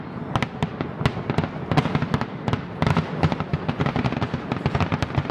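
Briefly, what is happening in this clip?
Aerial fireworks shells bursting in a dense, continuous barrage.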